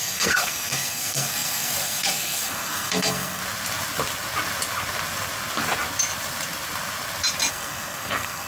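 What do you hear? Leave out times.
Food frying in a pan.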